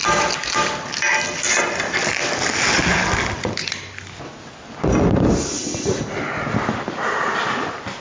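Plastic packaging wrap crinkling and tearing as it is pulled and cut off aluminum raft-frame tubes, with clicks and clinks of the metal tubes being handled. A single thump about halfway through.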